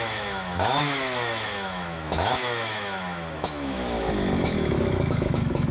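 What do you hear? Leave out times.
Yamaha F1ZR's two-stroke single-cylinder engine breathing through a Kensae Pro aftermarket exhaust. It is blipped about a dozen times in quick succession, each rev rising sharply and falling back.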